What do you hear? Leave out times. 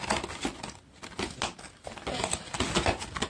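Thin printed card being handled and die-cut pieces pressed out of their sheets: irregular small snaps and crackles of card, with rustling and tearing.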